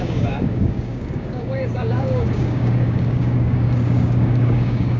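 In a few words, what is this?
boat engine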